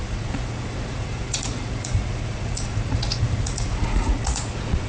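Light, irregular clicking at a computer: about ten short, sharp clicks, bunched from about one and a half seconds in, over a faint steady low hum.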